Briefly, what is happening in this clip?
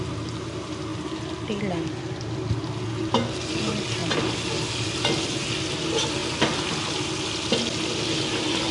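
Chicken pieces and tomato paste sizzling in a hot pot as they are stirred, with utensil scrapes and clicks against the pan.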